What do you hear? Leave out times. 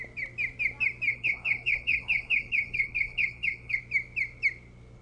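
Osprey calling.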